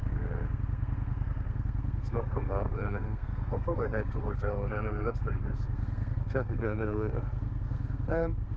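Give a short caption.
Indian FTR1200's V-twin engine idling steadily at standstill, a low even rumble with no change in pitch.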